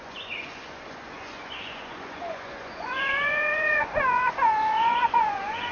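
A long wailing cry begins about halfway through, first held, then breaking into short wavering rises and falls. Faint chirps repeat about once a second underneath.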